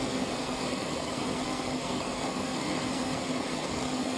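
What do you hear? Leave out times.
Steady drone of a CT-114 Tutor's single turbojet and rushing air, heard inside the cockpit in flight, with a steady low hum underneath.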